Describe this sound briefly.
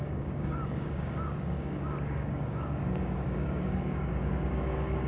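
Steady low hum.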